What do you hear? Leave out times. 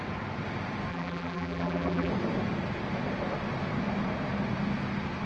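Cabin noise of an E6 series shinkansen car on the move: a steady rush with a low hum underneath.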